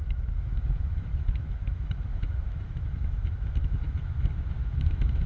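Open-top BMW Z4 2.5i under way: a steady low rush of wind buffeting the open cabin and microphone, with the car's 2.5-litre straight-six engine and tyre noise beneath it. Scattered faint ticks run through it.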